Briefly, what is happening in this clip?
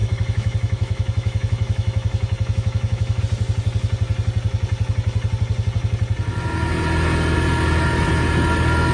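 ATV engine idling with an even, pulsing low throb.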